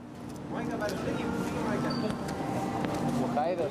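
Steady hubbub of a busy indoor food court: indistinct background voices over a constant room rumble.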